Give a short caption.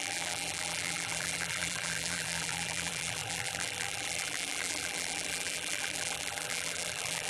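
Handheld electric wet polisher running steadily.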